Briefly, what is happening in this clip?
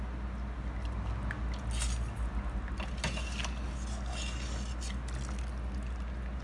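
A steady low hum under a few faint metal clinks and knocks from a stainless steel strainer basket of cooked shrimp being moved in its pot of broth.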